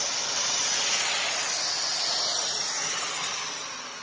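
Vacuum-powered LEGO two-cylinder boxer engine running fast under the steady rushing hiss of the vacuum cleaner's suction, with its right piston blown. About three seconds in, the sound begins to fade as the vacuum winds down.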